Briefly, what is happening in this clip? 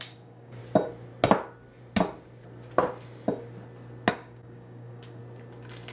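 Kitchen clatter: a string of sharp knocks and taps of dishes and utensils.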